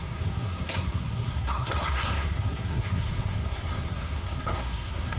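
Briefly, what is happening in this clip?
Stir-frying: a spatula stirring and scraping green beans and beef around a frying pan, with a few short, sharper scrapes against the pan, over a steady low rumble.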